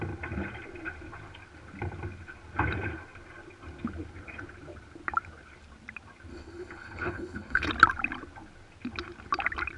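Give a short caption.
Lake water slapping, splashing and gurgling against the side of a metal canoe hull as it is paddled along, with irregular sharp splashes.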